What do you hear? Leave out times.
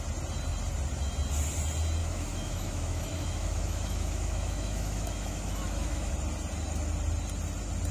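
Heavy truck's diesel engine idling, a low steady rumble.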